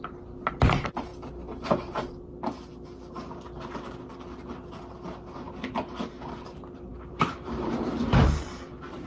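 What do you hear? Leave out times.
Kitchen handling sounds around a plastic mixing bowl.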